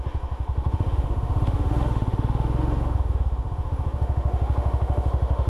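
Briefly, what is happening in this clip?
Royal Enfield Himalayan's single-cylinder engine running as the motorcycle is ridden, its note shifting several times with the throttle.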